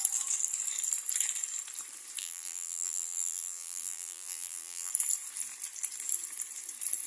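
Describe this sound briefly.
Stuffed vegetables shallow-frying in oil in a steel kadai: a steady high sizzle with scattered small crackles.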